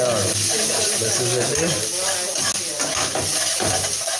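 Chopped vegetables sizzling as they sauté in a stainless-steel pan over a gas flame, stirred and scraped with a metal spoon. A few sharp clinks of the spoon against the pan stand out above the steady sizzle.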